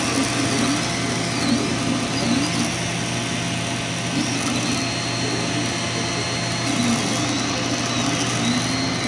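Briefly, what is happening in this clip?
MakerGear M2 3D printer printing a part: its stepper motors whine in repeated rising-and-falling sweeps as the print head moves back and forth, over a steady whir of cooling fans.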